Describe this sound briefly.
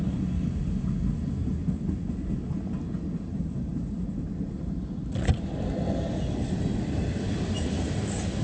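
CSX freight train passing with a steady low rumble.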